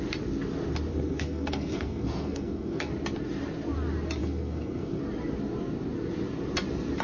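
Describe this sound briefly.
Cooking utensils knocking and clacking irregularly at a street-food stall, over a steady low background din.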